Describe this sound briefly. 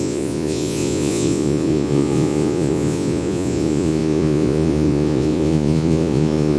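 A diesel locomotive and its passenger coaches running past along a station platform.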